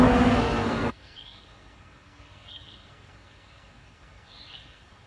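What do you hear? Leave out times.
Road traffic passing beside the creek.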